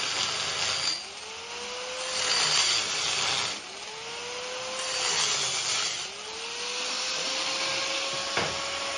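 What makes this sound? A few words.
angle grinder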